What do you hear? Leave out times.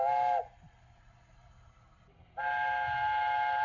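Steam locomotive's chime whistle sounding long, steady chords of several notes.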